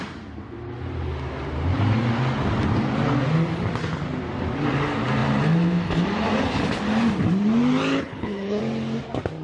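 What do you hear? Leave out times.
Rally car engines revving hard through corners.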